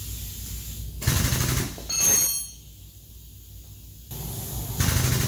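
Hydraulic tube bender being worked to bend square steel tube: harsh noise in bursts, with a brief high squeal about two seconds in, a quieter pause, then steady loud noise from about four seconds in.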